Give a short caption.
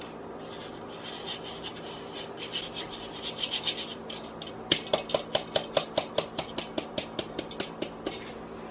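Cake flour being sifted through a fine metal mesh sieve into a glass bowl: a dry, crackly rasp as the sieve is shaken and the flour rubbed through the mesh by hand.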